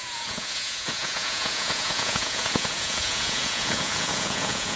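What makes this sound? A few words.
cutting torch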